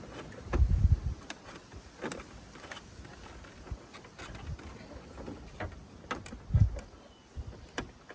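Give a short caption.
Scattered sharp clicks and small knocks of hands working a scooter's plastic turn-signal lens and front fairing, fitting parts back after a crash.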